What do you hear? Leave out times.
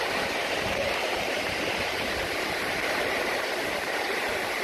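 Small sea waves breaking and washing up on a beach: a steady surf noise that swells and eases gently.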